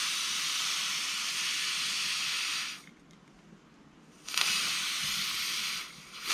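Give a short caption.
Steam hissing out of a pressurised 12-volt portable electric water boiler as its lid is opened, releasing the pressure built up inside.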